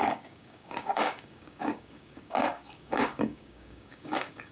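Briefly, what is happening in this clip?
Close-miked bites and chewing of crisp meringue coated in sour cream.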